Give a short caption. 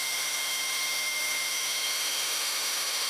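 Electric chainsaw mill with a 3/8-inch ripping chain, fed automatically, sawing lengthwise through an oak log.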